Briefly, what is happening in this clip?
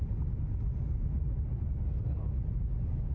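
Steady low rumble inside the cabin of a high-speed bullet train running at about 350 km/h.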